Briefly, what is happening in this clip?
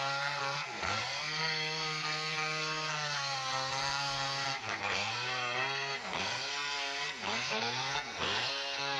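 Small Maestro two-stroke chainsaw ripping lengthwise along a felled coconut palm trunk.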